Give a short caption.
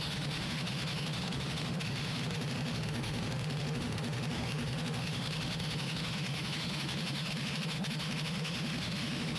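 Jaguar 4.2-litre XK straight-six running steadily at idle speed through short open exhaust pipes with no silencers. Very loud, an awesome amount of noise, on a cold start.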